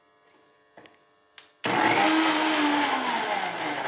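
Two light clicks, then about two seconds in an electric mixer grinder switches on and runs loud, blending a thick paste of mashed banana, sugar and a little water. The motor's pitch falls steadily as it runs.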